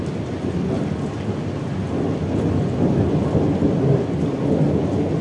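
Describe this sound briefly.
Thunder over steady rain.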